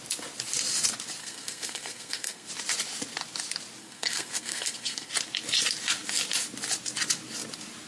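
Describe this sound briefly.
Origami paper crinkling and crackling in quiet, irregular rustles and small crisp clicks as its flaps are opened, squashed flat and creased down by fingers.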